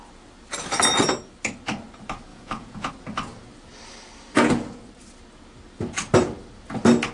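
Metal tools and machine parts clanking and clinking on a milling machine's table and vise: a dozen or so sharp, ringing knocks at irregular intervals, the loudest cluster about half a second in and another near the middle.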